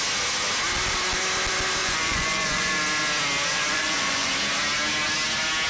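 Drag-racing quad's engine revving at the line, then launching and running flat out down a dirt strip, very loud, its pitch climbing steeply about one and a half to two and a half seconds in as it pulls away.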